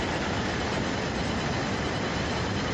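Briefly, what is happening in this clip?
Whitewater rapids of a rocky mountain river rushing steadily, a constant hiss of water across all pitches.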